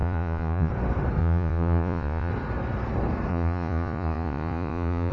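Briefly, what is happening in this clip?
A motor vehicle engine running steadily under continuous outdoor background noise.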